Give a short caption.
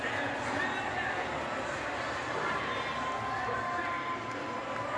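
Large baseball stadium crowd: thousands of fans shouting and cheering at once, a steady wall of overlapping voices with a few held shouts standing out.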